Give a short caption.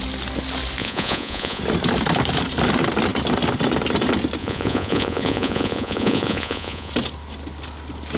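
Split firewood logs clattering and knocking against each other as they are handled and loaded into a plastic dump cart.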